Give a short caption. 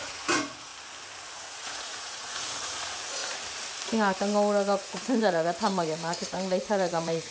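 Pumpkin pieces sizzling in hot oil in a frying pan while a spatula stirs them.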